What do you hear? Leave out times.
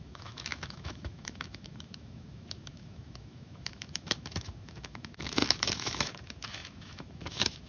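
Clear plastic packet crinkling and paper rustling as small packaged journaling items and a kraft paper envelope are handled and unpacked by hand: irregular crackles and rustles with several louder bursts.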